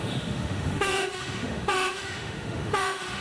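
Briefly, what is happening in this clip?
Horn of the KAUJRL track-measurement train sounding in short blasts over a steady running noise.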